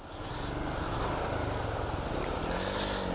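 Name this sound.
motorcycle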